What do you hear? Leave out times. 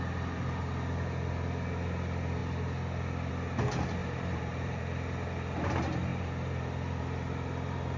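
Diesel engine of a 2022 Bobcat S66 skid steer.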